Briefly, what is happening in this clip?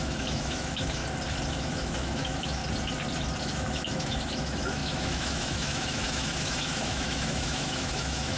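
Onions, garlic and scotch bonnet frying in hot oil in a pan: a steady sizzle with scattered small pops.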